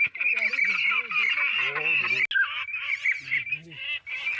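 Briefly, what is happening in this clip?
Repeated shotgun shots, more than a dozen sharp reports in quick strings, fired at flying waterfowl. Under them a flock of waterfowl calls steadily.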